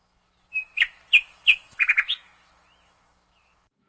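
A bird chirping: three sharp chirps about a third of a second apart, then a quick run of four, the last rising in pitch, followed by a couple of faint calls.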